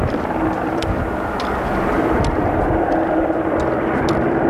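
Erupting Fagradalsfjall crater throwing up lava: a deep, continuous rumbling roar under a steady droning hum, with scattered sharp clicks.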